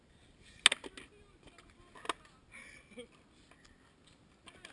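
Skateboard set down on concrete: one loud sharp clack about half a second in, then a lighter knock about a second and a half later, with a few faint scuffs and taps.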